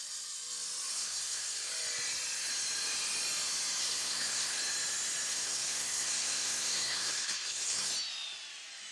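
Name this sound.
power saw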